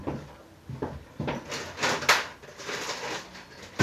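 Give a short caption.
Handling noise.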